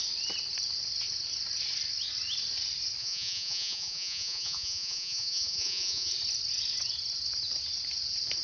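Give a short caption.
Insects trilling in a steady, shrill chorus, with short bird chirps scattered through it.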